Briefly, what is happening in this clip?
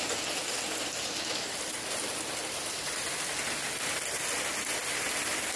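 Steady rain falling and pattering on the pavement.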